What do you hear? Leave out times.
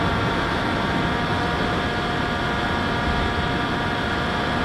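FPV model aircraft's motor and propeller running steadily in flight, heard from the onboard camera: a whine of several steady tones over the rush of air.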